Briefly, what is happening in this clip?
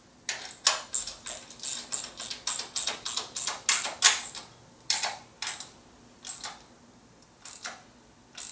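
Light clicks, taps and rattles of hand tools and metal parts being worked on a motorcycle.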